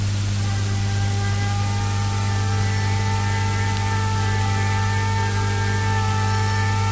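Steady electrical mains hum, the loudest sound, with faint held orchestral chords from a very quiet passage of a symphony that change every few seconds.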